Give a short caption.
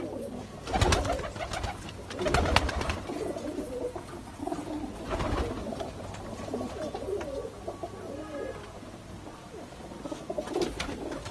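A flock of domestic pigeons cooing together, a continuous low chorus of overlapping coos. A handful of short, sharp clatters break in at intervals.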